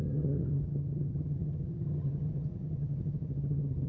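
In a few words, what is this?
UTV engine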